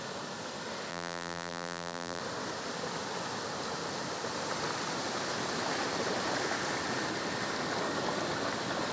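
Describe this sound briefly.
Floodwater from a full reservoir pouring over a small dam's spillway and cascading into white water below it.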